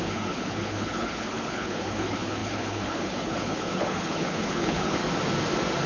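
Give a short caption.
Kintetsu 15400 series 'Kagirohi' electric train standing at the platform with a steady low electrical hum.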